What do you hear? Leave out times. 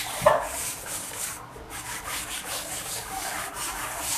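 Cloth duster wiping chalk off a blackboard.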